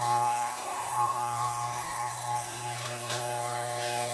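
Corded Wahl electric hair clippers buzzing steadily with a low hum as they are run along the hairline around the ear. There is a faint click about three seconds in.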